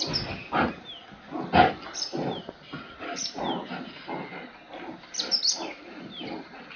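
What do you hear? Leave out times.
Dogs growling and barking in irregular rough bursts.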